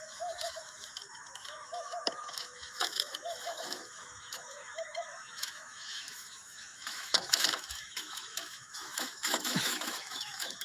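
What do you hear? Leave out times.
Light clicks and knocks of plastic pipe fittings (elbows and a length of pipe) being handled and pushed together, irregular.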